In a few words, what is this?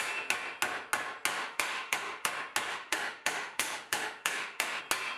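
hammer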